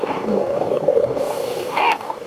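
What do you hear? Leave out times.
Underwater sound picked up by a diver's camera.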